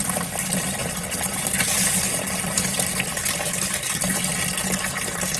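Cold tap water running steadily through a hose into a portable washing machine's tub, filling it.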